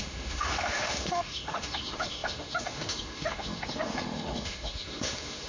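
Chickens clucking, with many short high calls and scattered knocks and rustles; a sharp knock just after the start is the loudest sound.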